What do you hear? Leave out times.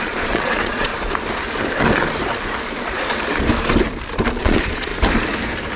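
Mountain bike riding over a loose, rocky trail: a steady rush of tyre and rattle noise, with several sharp knocks as the wheels hit rocks.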